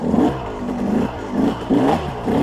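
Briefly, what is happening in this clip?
Two-stroke enduro motorcycle engine ridden over a rough, rocky trail, revving up and dropping back again and again in short bursts of throttle, with clattering from the bike.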